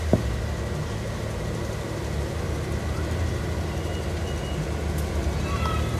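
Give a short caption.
Jeep Wrangler engine running at crawling speed over rock ledges, a low rumble.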